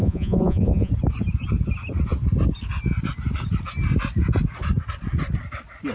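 Dog panting in quick, irregular breaths.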